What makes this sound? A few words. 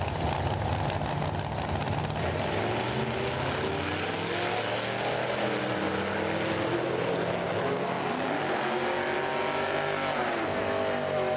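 race car engine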